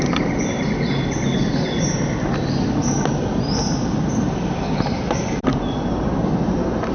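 Rainforest ambience: many short, high-pitched chirping calls repeating in overlapping series at a few different pitches, with three sharp clicks, the loudest about three seconds in.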